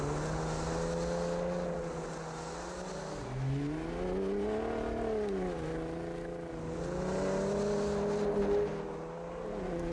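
Ford F-150 Raptor's high-output 3.5-litre EcoBoost twin-turbo V6 engine pulling steadily while driving off-road. It revs up and back down about midway, then settles again.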